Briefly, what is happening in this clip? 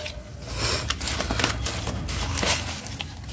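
Plastic and paper packaging of a phone box being crinkled and torn open, with sharp clicks and snaps of the box being handled.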